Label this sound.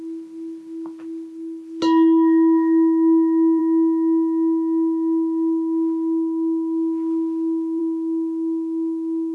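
singing bowl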